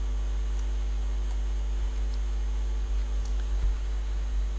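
Steady low electrical mains hum from the room's sound system, with a few faint, short clicks.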